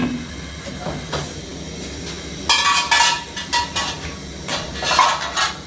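Metal clinks and knocks on an aluminium cooking pot of bitterleaf on the stove, with a louder ringing clatter about two and a half seconds in and another near the end, over a low steady hum.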